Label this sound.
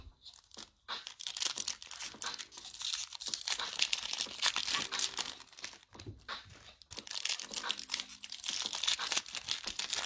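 card pack wrapper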